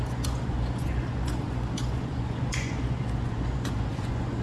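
A person chewing a mouthful of steak with lips smacking: scattered wet clicks every half second or so, over a steady low hum.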